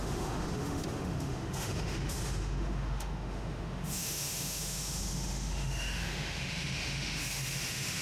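Driverless rubber-tyred Paris Metro Line 1 train closing its doors with a few knocks, then a rising hiss and whine as it pulls out of the station.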